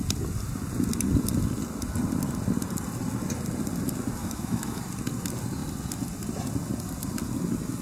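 Split firewood burning in a metal fire pit, crackling with a few scattered sharp pops over a steady low rumble.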